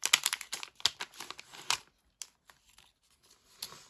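Holographic foil pouch crinkling and tearing as it is opened by hand: a dense run of crackles for about two seconds, then only a few faint rustles and clicks.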